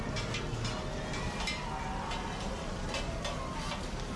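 Steady bustle of a busy street-food market, with short clinks and clatters scattered through it.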